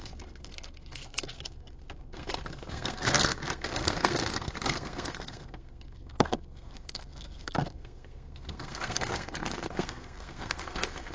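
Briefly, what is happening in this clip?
Paper bags and food wrappers rustling and crinkling in irregular bursts as takeout food is unpacked, with a few sharp clicks. A steady low hum runs underneath.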